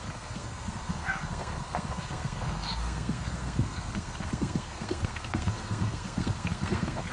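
Hoofbeats of horses galloping on dry dirt: a quick, uneven run of dull thuds that grows denser and a little louder toward the end as more horses run.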